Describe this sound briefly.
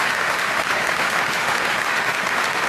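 A large audience applauding steadily: a dense, even clatter of many hands clapping.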